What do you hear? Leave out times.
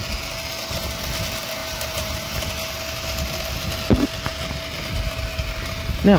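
K'nex coin pusher running: its plastic gear train and pusher arm turning steadily.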